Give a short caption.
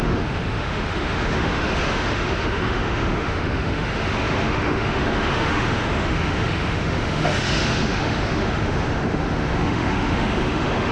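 Busy street ambience: a steady low rumble of traffic, with no breaks.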